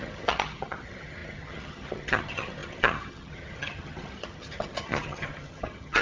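Scattered light knocks and clicks with some rustling of handling, a few seconds apart over faint room hiss, the sharpest knock near the end.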